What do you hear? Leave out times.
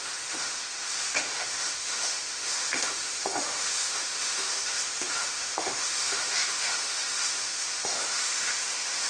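Cubed boneless chicken and chopped onion sizzling in oil in a wok, a steady hiss.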